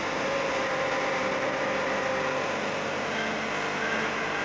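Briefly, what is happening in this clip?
Steady, faint wash of surf breaking on a rocky shore below.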